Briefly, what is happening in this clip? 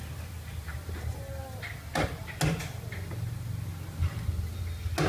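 Meat cleaver chopping through goose leg on a thick wooden chopping block.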